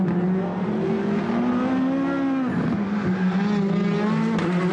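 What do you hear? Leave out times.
Renault Clio Super1600 rally car's high-revving 1.6-litre four-cylinder engine, driven hard. The engine note climbs, drops and climbs again over and over as the car accelerates, shifts and brakes through the corners.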